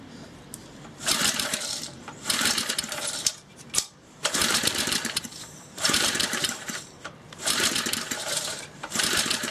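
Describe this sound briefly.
Briggs & Stratton 60102 2 hp single-cylinder engine being pull-started on choke.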